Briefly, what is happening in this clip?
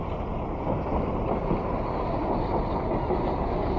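Narrow-gauge steam train hauled by Welsh Pony, a George England 0-4-0 saddle tank, running at a distance with its wheels clicking over rail joints.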